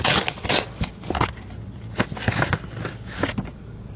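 Paper envelope rustling and crinkling as it is handled and a card is pulled out of it, with a few loud bursts in the first second and softer ones after, stopping shortly before the end.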